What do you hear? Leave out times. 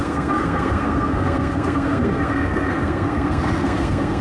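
Steady rush of a fast-flowing river, a continuous low rumble with a faint steady hum running through it.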